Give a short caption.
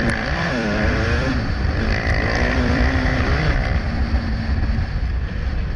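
Motocross bike engine heard from on board, revving up and falling back over and over as the throttle opens and closes through the corners.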